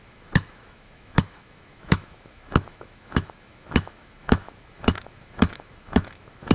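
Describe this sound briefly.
Wooden stake being driven into the ground with the back of a hatchet.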